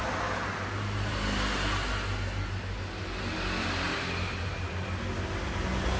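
Steady low background rumble of road traffic, growing a little louder near the end.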